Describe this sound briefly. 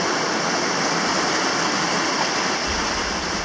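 Mountain creek rushing over rocks, a steady wash of water noise.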